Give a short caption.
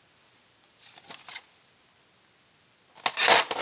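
Plastic DVD cases being handled: sharp clacks and knocks as cases are picked up and set down on a hard floor, with brief rustling, in several short bursts separated by quiet gaps.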